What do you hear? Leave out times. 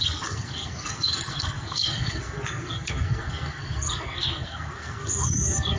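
Small birds chirping.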